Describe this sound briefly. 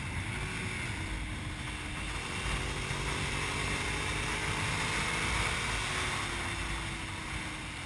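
Suzuki SV650's V-twin engine at track speed, its pitch climbing and falling several times as the rider accelerates, shifts and rolls off through the corners, under a steady rush of wind noise.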